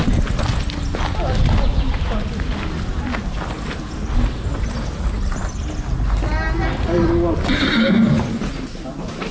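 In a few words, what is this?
horse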